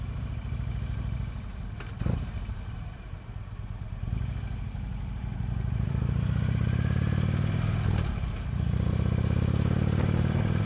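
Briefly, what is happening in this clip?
Harley-Davidson V-twin engine under way, heard from the rider's seat.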